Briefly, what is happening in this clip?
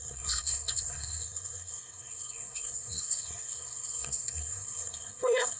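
Steady, high-pitched insect chorus buzzing without a break.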